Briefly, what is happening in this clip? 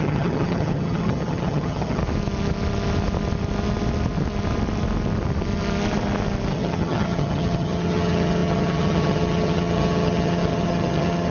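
Quadcopter motors and propellers whirring with a steady multi-tone whine.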